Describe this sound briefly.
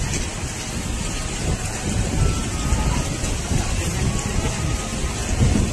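Heavy rain pouring down steadily, a dense even hiss.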